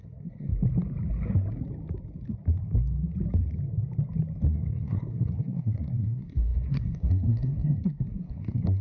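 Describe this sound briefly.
Muffled underwater sound of water churning past a moving underwater camera's microphone: a loud, uneven low rumble with scattered faint clicks.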